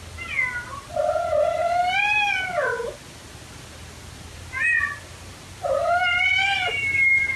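Cat meowing: a long drawn-out meow that rises and falls about half a second in, a short chirp midway, and another long meow near the end.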